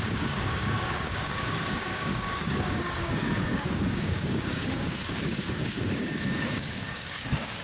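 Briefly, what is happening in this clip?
Loud rushing hiss at a wildfire where a fire hose sprays water into burning trees, with voices.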